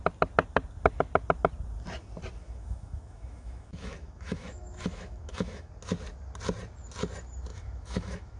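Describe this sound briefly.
Knife chopping food on a cutting board.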